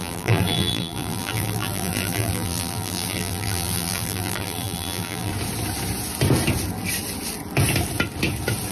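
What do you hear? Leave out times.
Shredded cabbage, onion and carrot sizzling as they are stir-fried in a large iron wok over a gas burner's steady low rush. A metal ladle stirs and scrapes the vegetables and strikes the wok in several loud clanks.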